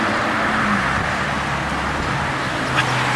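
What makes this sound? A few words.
car engine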